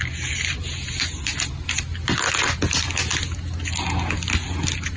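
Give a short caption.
Clear plastic packaging crinkling and rustling in the hands in short bursts.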